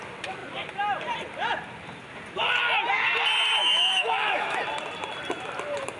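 Field hockey players shouting and calling to one another during practice, the calls short and rising and falling, with a louder stretch of calls about halfway through.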